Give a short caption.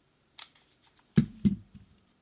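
Light taps, clicks and knocks of small craft pieces and tools being handled and set down on a work table.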